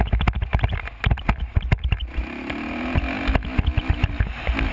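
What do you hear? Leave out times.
Dirt bike engine revving up and down as it is ridden hard, with heavy wind buffeting on a helmet-mounted microphone.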